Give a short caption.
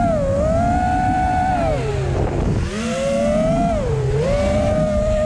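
FPV racing quadcopter's brushless motors and propellers whining, the pitch swooping up and down constantly with the throttle and dropping sharply several times where the throttle is chopped. A steady low rush of air runs underneath, as heard from the drone's onboard camera.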